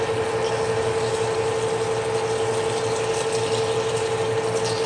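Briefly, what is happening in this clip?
Manual metal lathe turning slowly at 125 RPM while an AMEX indexable spade drill cuts into solid bar stock under flood coolant. The sound is a steady machine hum with one constant high tone, and splashing coolant throughout.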